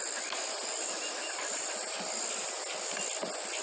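Hive tool prying a wooden frame loose in a beehive box: a sharp click about half a second in and a fainter one about three seconds in, over a steady high-pitched chirring of insects.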